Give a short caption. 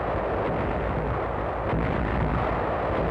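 Heavy railway gun firing.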